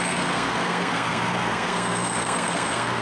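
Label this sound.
traffic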